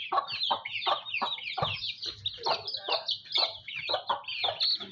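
Chickens clucking: a steady run of short, separate calls, about three a second.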